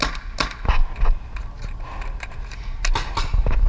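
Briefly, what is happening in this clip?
Paintball markers firing: several sharp cracking shots.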